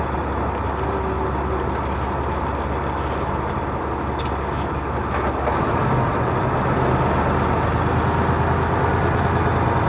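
Semi truck's diesel engine and road noise heard from inside the cab while driving slowly. About five and a half seconds in, the engine note changes and grows a little louder, with a sharp click just before.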